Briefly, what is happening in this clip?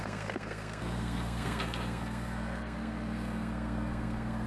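Hyundai mini excavator digging a trench across a gravel driveway: the bucket scrapes and crunches through gravel and rock over the steady hum of its running engine.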